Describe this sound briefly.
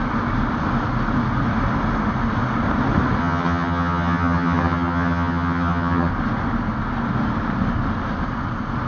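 Hero Super Splendor's single-cylinder engine running steadily at cruising speed, with wind and road noise on a microphone mounted on the moving motorcycle.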